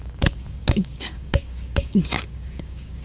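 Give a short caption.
Metal chisel tapping and chipping at crumbly rock around an embedded stone.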